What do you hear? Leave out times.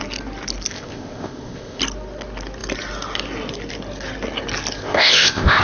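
Close-miked eating sounds of koshari: a man chewing and biting mouthfuls in irregular bursts, with a few sharp clicks.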